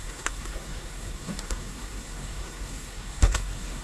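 Keystrokes on a computer keyboard. There are a few quick clicks at the start, a couple more about one and a half seconds in, and a single louder click about three and a half seconds in.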